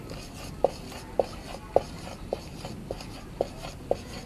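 Marker pen drawing small circles on a white chart, faint short squeaks about twice a second, one for each circle.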